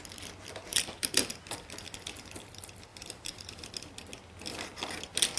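Screen roller pressing rubber spline into the channel of a metal screen frame over fiberglass screening: a run of light, irregular clicks and small metallic knocks as the wheel is worked along the channel and into the corner.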